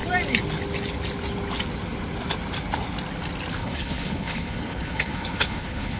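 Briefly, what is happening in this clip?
Steady wind noise on the microphone over soft splashes of water and mud as rice seedlings are pushed into a flooded paddy, with faint voices now and then.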